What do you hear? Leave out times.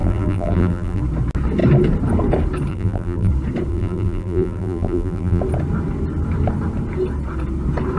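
UAZ 2206 van's engine running as the van crawls over a rocky track, with rattling and knocking from the body.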